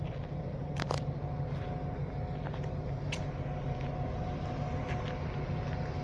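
Diesel locomotive engine idling with a steady low hum and a couple of faint steady tones above it, while footsteps crunch irregularly on a cobbled, gravelly path.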